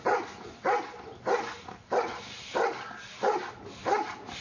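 Giant Schnauzer barking repeatedly at an even pace, about eight barks in a row, roughly three every two seconds.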